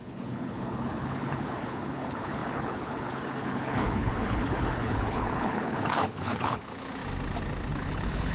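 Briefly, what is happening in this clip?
Car engines running and driving.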